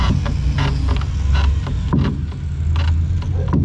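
Hand tool cutting into the seam between an old and a new wooden rail piece: a series of short scraping strokes about every half second, with two louder strokes, one in the middle and one near the end, over a steady low hum.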